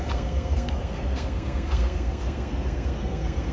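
Steady low room hum of an indoor space, with faint steady tones and a few soft clicks.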